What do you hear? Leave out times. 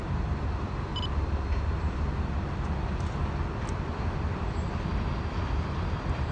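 Low, steady rumble of the Canadian Pacific Holiday Train's diesel locomotive, still some distance off as it approaches.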